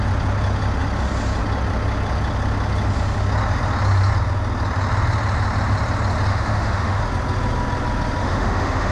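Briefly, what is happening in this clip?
Nissan Diesel KG48U truck crane's 12.5-litre PF6TB turbocharged diesel engine running steadily as the crane drives slowly, heard from the outside of the truck. The engine note shifts a little a few times.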